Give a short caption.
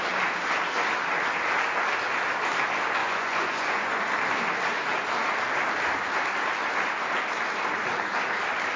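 Audience applauding: the clapping breaks out all at once and keeps up steadily.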